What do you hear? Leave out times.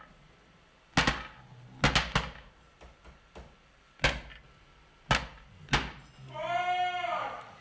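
Parrot making loud, sharp pops at irregular intervals.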